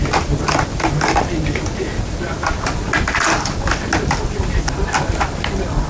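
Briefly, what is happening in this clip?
Kittens' claws scrabbling on a plush and sisal cat tree: irregular light clicks and scratches.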